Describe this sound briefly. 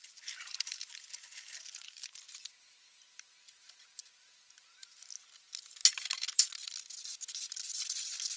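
Dense small clicks, crackles and hissing of sand and canola oil being poured and worked over the black pipes and metal fin plates of a homemade solar water heater.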